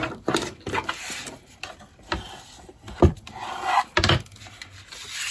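Paper being burnished and handled: short rubbing strokes of a bone folder over a scored fold in patterned paper, with paper sliding and a couple of sharp taps. The loudest tap comes a little over three and a half seconds in.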